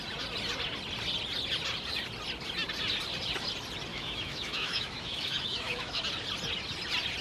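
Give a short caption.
A flock of house sparrows chirping together in a steady chorus of many short, overlapping chirps.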